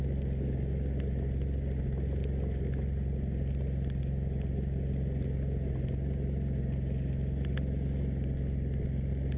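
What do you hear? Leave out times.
John Deere Gator 855D's three-cylinder diesel engine running steadily as the vehicle drives, heard from beside the front-left wheel.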